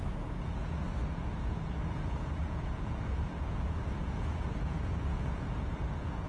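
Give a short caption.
Interior running noise of a British Rail Class 150 Sprinter diesel multiple unit at speed: the steady drone of its underfloor Cummins diesel engine mixed with the rumble of wheels on the rails.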